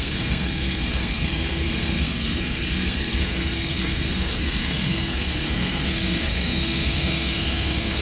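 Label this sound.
dental handpiece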